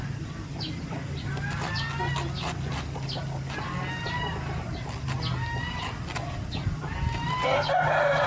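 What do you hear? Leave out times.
Chickens calling in short pitched calls, with a rooster crowing.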